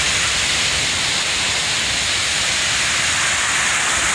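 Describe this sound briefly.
Mountain waterfall and its drifting spray making a steady, even rushing hiss.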